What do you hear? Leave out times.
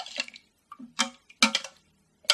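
A metal spoon clinking and knocking against the stainless-steel inner pot of an electric pressure cooker.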